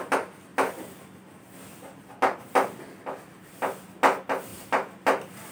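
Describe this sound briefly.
Chalk writing on a green chalkboard: an irregular series of sharp taps and short scratches as each letter stroke is made, about a dozen strokes, some in quick pairs.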